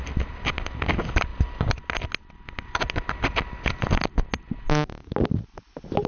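Irregular clicks, rubs and knocks of handling noise from Apple earbuds as they are moved about while serving as the camcorder's microphone, with one loud thump about five seconds in.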